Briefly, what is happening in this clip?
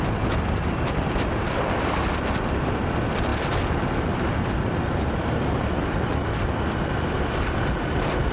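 Wind rushing over the microphone of a camera on a moving motorcycle, with the bike's engine and tyre noise running steadily underneath.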